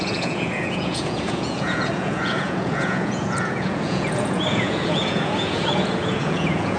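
Birds calling over steady outdoor background noise, with a run of short calls before halfway and a longer call a little past the middle.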